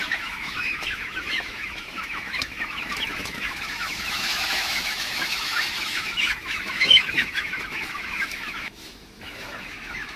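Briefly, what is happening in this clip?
A large flock of 22-day-old broiler chickens clucking and peeping continuously, many birds at once.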